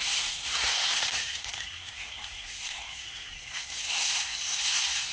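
Dry palm fronds and undergrowth rustling and crunching as a person and a goat push through them, in uneven surges with a few sharp twig-like cracks.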